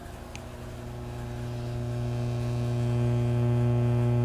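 Pretty serious hum from a faulty Soundcraftsmen A2502 power amplifier, played through a loudspeaker with no input signal: a steady low hum with a stack of overtones. It grows louder over the first three seconds, then holds. The hum comes from both channels, and the repairer suspects the amplifier's power supply.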